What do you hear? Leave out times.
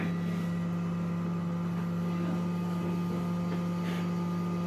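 Hot-air rework station blowing steadily from its handpiece, a constant hum with an even hiss, while it heats the solder of small surface-mount components on the motherboard so they can be swapped.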